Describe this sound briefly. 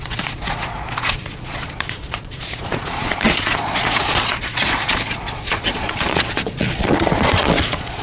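Handling noise: rustling, scraping and irregular clicks as a handheld phone camera rubs and bumps against bedsheets and DVD cases.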